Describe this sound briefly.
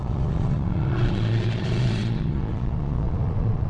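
LBZ Duramax 6.6-litre V8 turbodiesel with a 5-inch straight-pipe exhaust, pulling hard under acceleration, heard from inside the cab.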